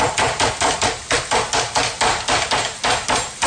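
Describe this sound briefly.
Metal meat-tenderizing mallet pounding a butterflied pork tenderloin flat on a plastic cutting board.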